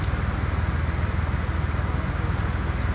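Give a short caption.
Tractor diesel engines running steadily close by, a continuous low rumble.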